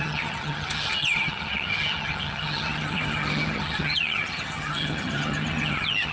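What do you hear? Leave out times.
Birds calling at dawn: a few sharp, high whistled notes that sweep downward.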